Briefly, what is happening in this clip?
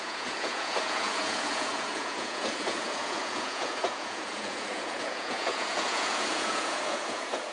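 Three coupled Siemens Desiro diesel multiple units passing close by.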